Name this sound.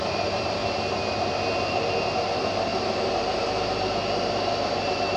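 washing machine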